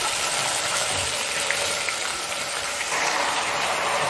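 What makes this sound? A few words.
frying meat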